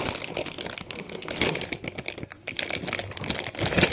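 Thin plastic packaging bag crinkling and crackling as it is handled and opened by hand, with irregular small clicks throughout.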